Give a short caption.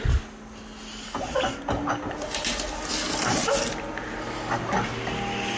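Office photocopier scanning a fabric original.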